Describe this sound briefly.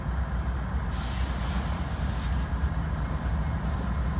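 Freight diesel locomotives running at slow speed as they approach and pass, a deep low rumble that grows gradually louder, with a faint steady whine above it.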